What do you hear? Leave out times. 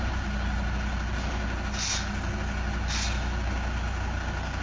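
Heavy tanker truck's diesel engine running low and steady while it manoeuvres slowly, with several short, sharp air-brake hisses.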